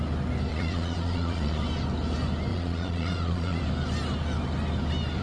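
A flock of gulls calling over one another, many short overlapping cries, over the steady low hum of a fishing boat's engine.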